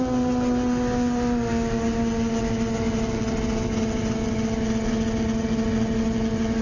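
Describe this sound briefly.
QAV500 quadcopter's brushless motors and propellers humming steadily, the pitch stepping up and down a little with throttle changes.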